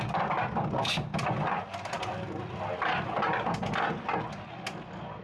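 Two Beyblade Burst tops, a custom-painted Drago Fafnir and an Excalibur, spinning in a plastic stadium: a steady whirring rattle of the tops on the plastic floor, broken by sharp clacking hits when they collide, about a second in and again around three to four seconds in.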